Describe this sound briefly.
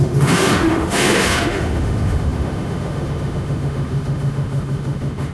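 Modified racing lawn mower engine with a tuned exhaust running in quick pulses.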